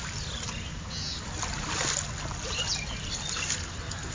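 Wind rumbling on the microphone at the edge of a pond, with light splashing of water against the brick steps.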